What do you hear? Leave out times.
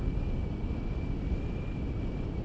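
Wind buffeting an action camera's microphone during a tandem paraglider flight: a loud, steady rumble. A faint high tone comes and goes several times.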